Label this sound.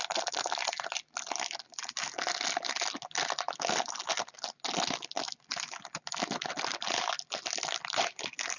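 plastic wrapper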